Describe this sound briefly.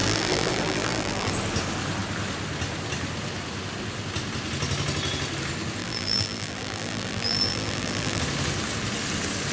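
Road traffic crawling over a broken, potholed road: engines of a pickup truck, cars, a minibus and a large bus passing slowly and close by, in a steady mix of engine running and tyre noise.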